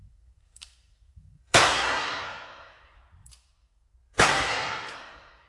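Two revolver gunshots about two and a half seconds apart, each ringing out with a long echoing decay, and a short click about a second before each shot.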